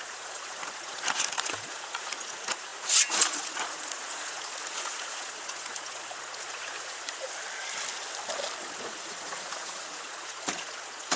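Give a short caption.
Shallow river running steadily over a gravel riffle, with scattered sharp splashes and knocks of rock and gear in the water.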